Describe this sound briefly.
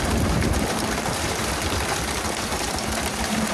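A fishing boat's engine running with a steady hum, under a constant rain-like hiss of water spraying and splashing along the hull.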